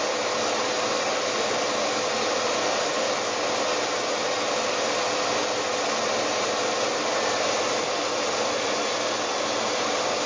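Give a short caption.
Tool post grinder wheel grinding a lathe's spindle nose taper, over the steady rush of a shop vacuum collecting the grinding dust.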